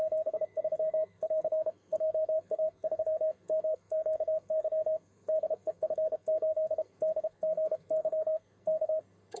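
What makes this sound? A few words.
radio transceiver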